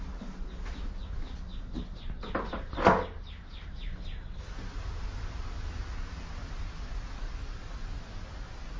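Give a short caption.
Paver sealer being sprayed from a sprayer wand, a steady hiss with a low hum beneath it and runs of fast faint ticking at times.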